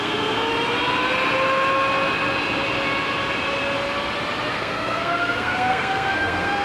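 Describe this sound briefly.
Boeing 777-200LR's GE90 turbofan engines running at low thrust with a steady rumble.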